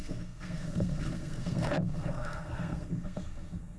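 Loud, muffled rubbing and scuffing of clothing against the camera's microphone, with brush swishing against it, while a canoe is carried through waist-high marsh shrubs.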